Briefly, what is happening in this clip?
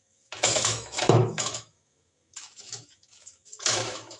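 Household objects being handled: scattered light clicks and knocks.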